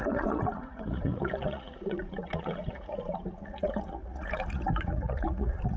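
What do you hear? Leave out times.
Muffled underwater sound of a freedive.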